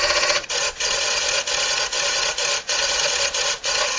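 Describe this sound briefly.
Xiegu G90 transceiver's internal automatic antenna tuner searching for a match.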